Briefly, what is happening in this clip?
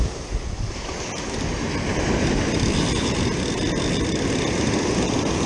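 Ocean surf washing up a sandy beach.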